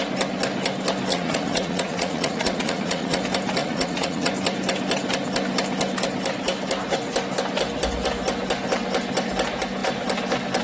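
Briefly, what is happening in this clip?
Spring washer making machine running, punching and cutting wire in a rapid, even clatter of strokes, with a steady hum underneath.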